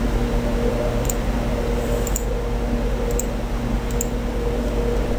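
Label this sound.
mouse click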